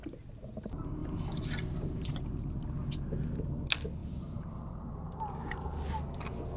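Electric trolling motor of a bass boat humming steadily, starting about half a second in, with a couple of sharp clicks about three and a half seconds in and near the end.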